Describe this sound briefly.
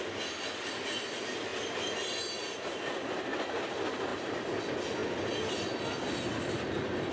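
Freight train cars rolling past: steel wheels clicking over the rail joints in a steady clatter.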